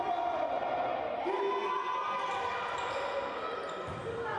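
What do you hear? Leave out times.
Basketball bouncing on a sports hall floor during a youth game, with several voices calling out over it and echoing in the hall.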